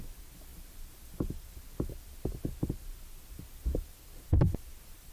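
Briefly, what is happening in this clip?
Irregular soft thumps and knocks from movement on a bed and handling of the phone camera, with faint rustling of bedding.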